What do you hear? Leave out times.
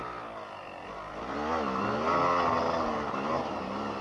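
Several two-stroke enduro motorcycle engines revving up and down in repeated bursts under load on a rocky climb.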